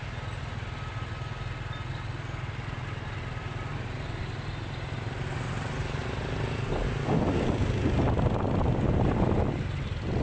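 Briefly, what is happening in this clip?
Motorbike and scooter traffic on a town street.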